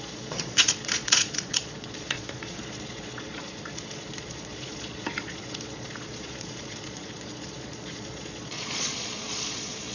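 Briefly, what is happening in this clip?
Cabbage wedges frying in oil in a nonstick frying pan.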